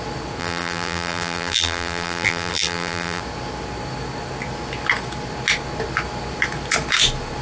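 Scattered light clicks and taps, about nine, starting about one and a half seconds in and bunching up near the end, as the cells of a new battery are pressed and seated into an opened 2017 13-inch MacBook Pro's aluminium case. Faint steady room tone underneath.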